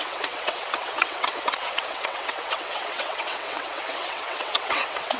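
Irregular clicks and snaps of small red fruit clusters and their twigs being handled and broken off, over the steady rush of a shallow stream.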